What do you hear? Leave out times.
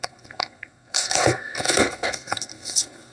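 Stiff, thick game cards being picked up, slid over one another and set down on a table: a run of irregular rustling scrapes and light slaps.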